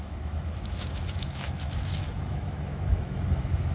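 Steady low background rumble, with a few faint clicks and rustles from a gloved hand handling a small metal key.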